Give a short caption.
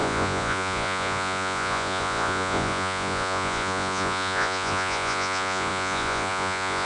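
Steady rushing outdoor noise of wind and water at the pond's edge.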